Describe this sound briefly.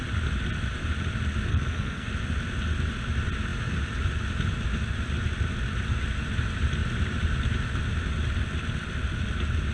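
CSC RX4 motorcycle cruising at a steady road speed, its engine running with an even hum, under heavy wind buffeting on the microphone.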